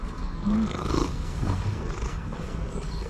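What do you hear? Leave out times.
Orange tabby cat purring steadily while being stroked.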